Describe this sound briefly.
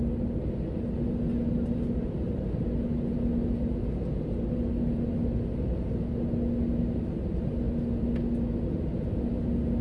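Inside the cabin of an Airbus A320-family airliner taxiing: a steady low engine and rolling rumble.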